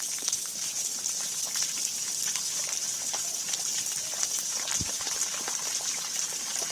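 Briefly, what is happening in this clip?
Steady rain falling: an even hiss dotted with the ticks of single drops.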